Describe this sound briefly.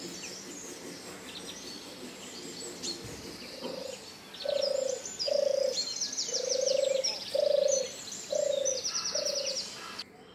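Birds calling and chirping.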